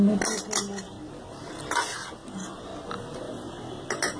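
A spoon clinking and scraping against a small steel bowl of pickle masala a few separate times, as the masala is scooped out to stuff slit green chillies.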